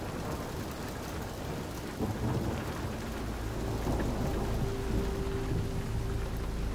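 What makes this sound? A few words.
hailstorm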